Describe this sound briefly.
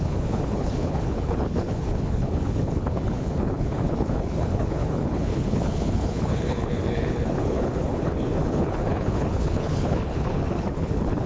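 Wind buffeting the microphone of a camera carried on a moving motor scooter: a steady, loud low rushing, with the ride's road noise underneath.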